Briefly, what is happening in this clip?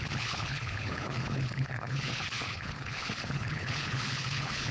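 Wind buffeting the microphone during a fast downhill ski run, a steady low rumble, with skis hissing and scraping over the snow in repeated swells.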